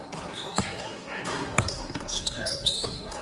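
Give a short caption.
Basketball game on a hardwood gym floor: a ball bouncing, sneakers squeaking, and players calling out, all echoing in a large hall.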